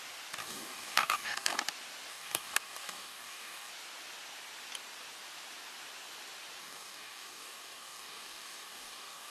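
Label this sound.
ambient noise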